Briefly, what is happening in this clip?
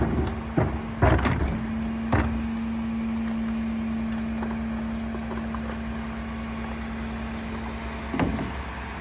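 Mack LEU garbage truck's diesel engine throttled up to a steady high idle while the McNeilus rear loader's hydraulic packer cycles, with repeated bangs and knocks of a cart and bins being tipped into the hopper.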